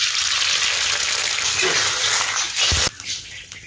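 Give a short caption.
Tofu frying in hot oil in a steel wok: a steady sizzle with occasional sharp clicks.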